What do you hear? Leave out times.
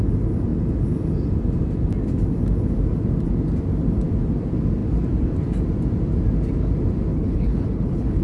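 Steady in-cabin noise of an Airbus A321 climbing after takeoff: engine and airflow noise heard at a window seat over the wing. It is deep and even, with a faint steady hum above it.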